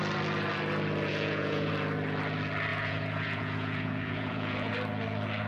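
North American T-28 Trojan's radial engine and propeller running steadily at low power as the plane lands and rolls out along the runway.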